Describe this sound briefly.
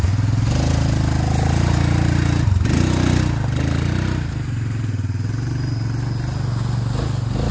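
ATV engine running steadily as the four-wheeler drives along a dirt road.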